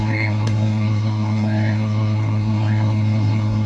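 Peachick peeping from inside its cracked, hatching egg: four short, faint peeps that rise and fall, spread across a few seconds, over a steady low hum.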